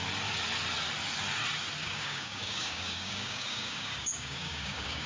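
Engines of several off-road 4x4s running under load on a dirt hill climb, with a brief sharp click a little before the end.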